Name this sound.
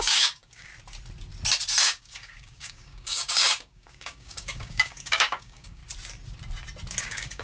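impact driver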